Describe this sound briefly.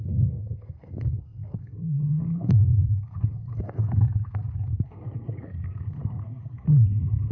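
Underwater sound picked up by a submerged camera: a low, uneven rumble and gurgling of moving water and air bubbles, with scattered knocks.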